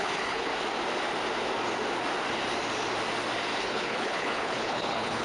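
New York City subway train in motion, heard from inside the car as it pulls out of a station. The noise of steel wheels on the rails and the car's motors runs steadily.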